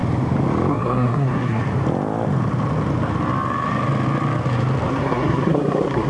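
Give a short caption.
Small petrol engines running and revving, the pitch rising and falling again and again as a home-built buggy is driven across grass.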